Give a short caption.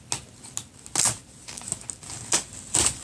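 Clear plastic parts bag being handled and torn open.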